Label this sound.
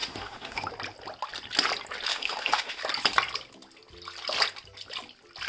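water splashing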